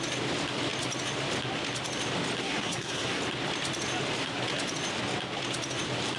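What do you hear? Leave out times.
Match factory machinery running: a match-production machine clattering fast and densely.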